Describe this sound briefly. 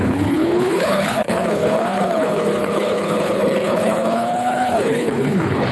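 7-inch FPV quadcopter's four brushless motors and propellers whining, heard from the drone's onboard camera. The pitch rises and falls with the throttle.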